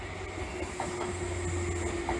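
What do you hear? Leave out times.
Tobu 10000-series (10050-type) electric train running past on a far track.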